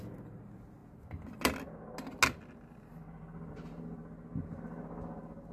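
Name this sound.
wire brush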